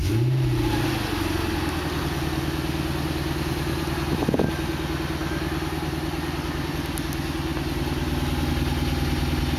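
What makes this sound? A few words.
car engine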